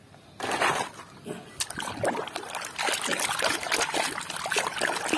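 Hands sloshing and splashing a toy around in a tub of muddy water, starting about half a second in, with irregular small splashes and drips.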